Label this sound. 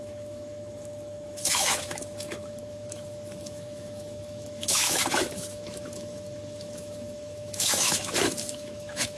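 dog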